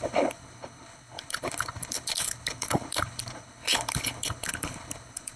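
Typing on a computer keyboard: an irregular run of quick, light key clicks, starting about a second in.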